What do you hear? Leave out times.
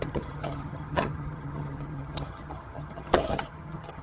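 Light clicks and knocks as hands handle metal and plastic parts inside a lawn mower's rear drive housing.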